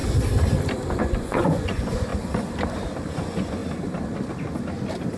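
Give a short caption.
Small narrow-gauge steam locomotive moving slowly off a turntable, its wheels clicking and clanking over the rail joints over a low rumble, with a faint hiss of steam.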